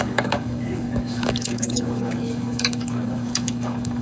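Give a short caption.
Scattered sharp metallic clicks and taps from the chrome coin mechanism and chute flap of a quarter candy vending machine being handled.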